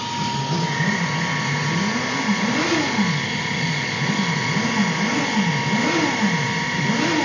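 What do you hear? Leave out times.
Bench grinder running with a wire-brush wheel, a spark plug's firing end held against the spinning wire to scrub off carbon deposits: a steady high whine.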